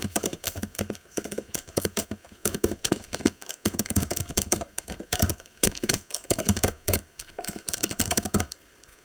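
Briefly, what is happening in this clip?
Typing on a computer keyboard: a quick run of keystrokes.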